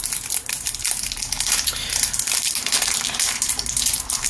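Clear plastic film sealing a small cardboard lotion box crinkling and tearing as it is picked open by hand, a run of quick crackles; the wrap is tight and slow to get off.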